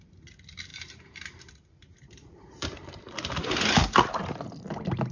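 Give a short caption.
Light clicks and taps of a die-cast metal toy car handled on a white plastic toy track.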